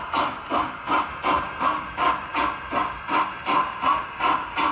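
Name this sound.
model locomotive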